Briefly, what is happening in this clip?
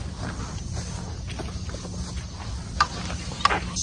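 Footsteps on dry grass and a concrete tee pad, with scattered light knocks, over a faint steady chorus of insects.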